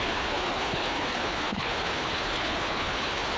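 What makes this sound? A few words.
rain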